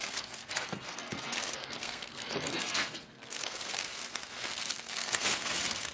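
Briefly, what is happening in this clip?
Thin plastic poly mailer bag crinkling and rustling continuously as it is handled and pulled open by hand.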